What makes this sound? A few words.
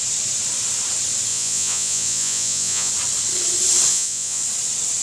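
fluid extractor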